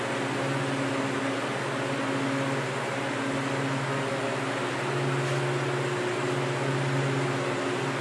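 Walk-in cooler's refrigeration fans running: a steady hum over an even rush of moving air.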